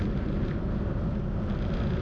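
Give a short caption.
Steady low rumble of wind on the microphone and tyre noise from a bicycle on the move.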